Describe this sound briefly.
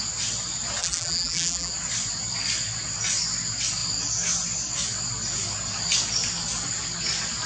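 Steady high-pitched insect drone, two tones held without a break.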